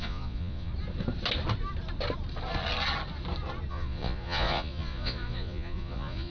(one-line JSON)
{"title": "Kaohsiung International Airport, Taiwan - In the cabin", "date": "2014-11-02 13:35:00", "description": "In the cabin", "latitude": "22.57", "longitude": "120.34", "altitude": "12", "timezone": "Asia/Taipei"}